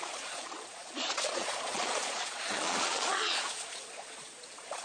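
Splashing of people wading and running through shallow lake water, with louder splashes about a second in and again around three seconds in.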